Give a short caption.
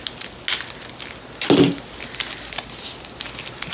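Small plastic bag of diamond painting drills being handled and crinkled.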